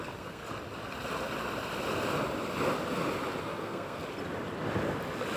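Small sea waves washing up onto the shore, a steady rushing that swells in the middle and again near the end as waves come in.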